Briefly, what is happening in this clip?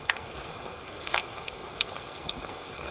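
Hot oil bubbling and sizzling in a large wok as round balls of food deep-fry: a steady hiss with a few sharp pops.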